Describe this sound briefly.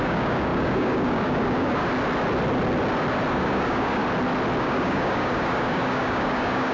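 Electric motor and propeller of a ParkZone F4U Corsair RC plane in flight, heard from a camera on the plane itself: loud rushing noise with a steady propeller hum that wavers slightly in pitch.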